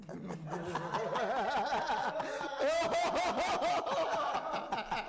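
Three men laughing loudly together, their laughs overlapping, starting about half a second in.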